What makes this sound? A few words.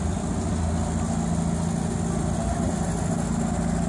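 car engine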